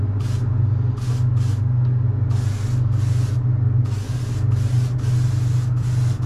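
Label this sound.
spray gun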